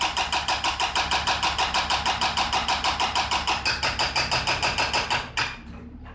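Hydraulic breaker on a Cat mini excavator hammering a concrete floor slab, a fast steady rattle of about ten blows a second. The hammering stops near the end, leaving the excavator's engine running.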